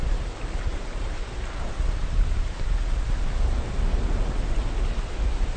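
Wind buffeting the microphone outdoors: a steady loud rushing with a heavy, uneven low rumble.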